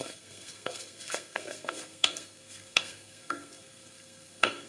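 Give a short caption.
Whole spices being stirred in hot coconut oil in a clay pot: a utensil taps and scrapes against the pot in irregular clicks over a light sizzle.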